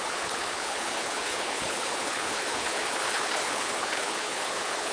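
Steady hiss-like buzz of honeybees from an open hive, with a light click about half a second in as a wooden frame is worked loose.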